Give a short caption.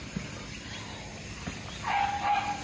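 An animal calling.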